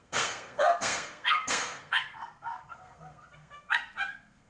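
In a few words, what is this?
dog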